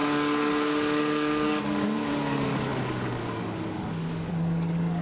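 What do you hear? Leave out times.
Chevy LUV race truck's engine heard from inside the cab. It runs hard at high revs.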